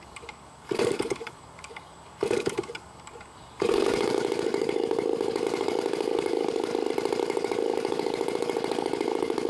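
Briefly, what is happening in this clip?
RCGF 60cc two-stroke gasoline model-airplane engine giving four short bursts as it tries to start.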